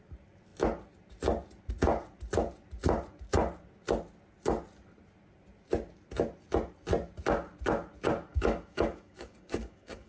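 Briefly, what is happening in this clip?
Chef's knife chopping garlic cloves on a plastic cutting board: a few light taps.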